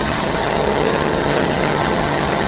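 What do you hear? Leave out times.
Wide-belt sanding machine running with its two abrasive belts sanding a solid laminated wood board as it feeds through.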